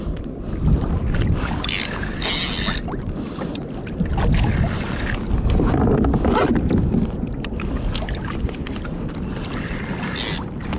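Wind buffeting the microphone over water lapping and sloshing against a kayak hull, with a few short hisses and a louder rush of water about halfway through.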